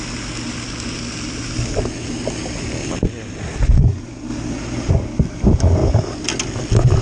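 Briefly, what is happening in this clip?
Knocks and thumps of someone moving about on a wooden dock: footsteps on the boards and a fishing rod and gear being handled.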